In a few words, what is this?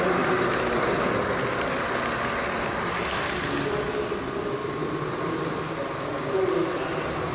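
model train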